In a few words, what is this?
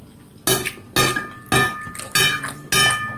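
spoon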